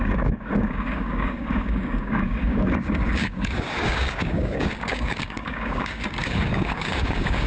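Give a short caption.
Seawater rushing and splashing around a surfboard, with wind buffeting the microphone, as a surfer paddles and rides a wave.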